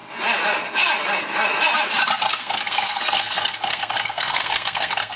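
The 1978 Ford F-150's 351 V8 cranking over on its starter for about six seconds, with a steady pulsing rhythm, then stopping suddenly without catching. This is a start attempt on a flooded engine that won't yet run on its own.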